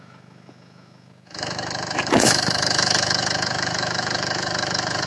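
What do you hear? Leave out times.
A car's engine running as it drives slowly along a rough dirt road.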